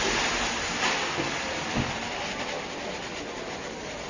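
Rice grains pouring from a sack into a huge steaming cooking cauldron, a hissing rush that is loudest at first and slowly fades, with a single knock about two seconds in.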